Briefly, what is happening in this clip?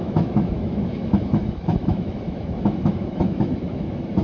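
Freight train of open hopper wagons rolling past below, a heavy rumble with a run of sharp wheel clacks over the rail joints.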